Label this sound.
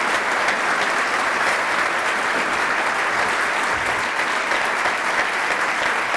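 applause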